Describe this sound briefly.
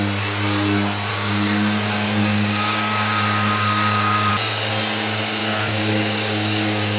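Random orbital sander running on a wooden plank floor, with a shop vacuum drawing off the dust through a hose: a steady machine hum with a high whine.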